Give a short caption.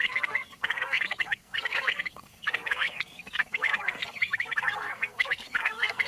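Recorded common quail calls used as a quail-hunting lure: a dense, rapid chattering that runs almost without a break, pausing briefly a few times.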